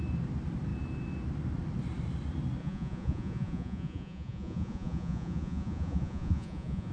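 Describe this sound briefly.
Stadler FLIRT (ER75) electric multiple unit pulling out past the platform.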